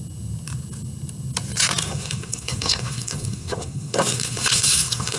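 Paper page of a picture book being handled and turned: a quiet start, then scattered crackles from about one and a half seconds in, and louder rustling of the page from about four seconds in.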